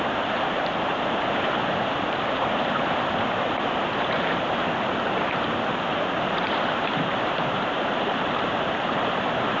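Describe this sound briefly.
Steady rushing of the Smith River's fast, riffling current.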